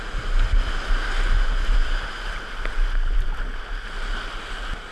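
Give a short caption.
Whitewater rapids rushing loudly around a kayak as it runs the rapid, with a steady low rumble. Paddle strokes and splashes knock against the boat now and then.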